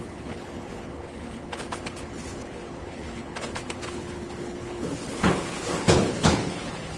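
Kitchen handling noises over a steady hum: two short runs of quick light clicks, then louder rustling and scraping with a few sharp knocks, the loudest about six seconds in.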